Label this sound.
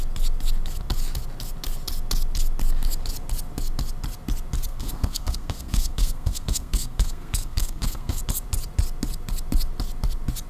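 paintbrush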